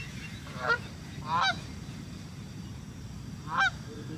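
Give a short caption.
Goose honks.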